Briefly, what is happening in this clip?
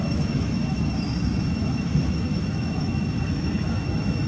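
Steady low outdoor rumble, like wind on the microphone or distant traffic, with two thin steady high whines above it and a few faint clicks.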